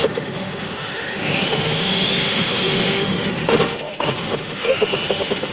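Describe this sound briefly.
Radio-controlled monster trucks running on a dirt track.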